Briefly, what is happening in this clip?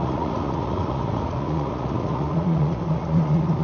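Medium-duty tow truck's diesel engine and tyres at highway speed, heard from inside the cab as a steady drone.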